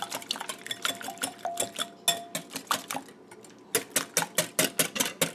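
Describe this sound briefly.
Wire whisk beating a liquid egg-and-milk mixture in a glass bowl.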